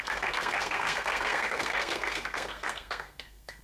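Audience applauding: dense clapping that thins out after about two and a half seconds to a few last separate claps.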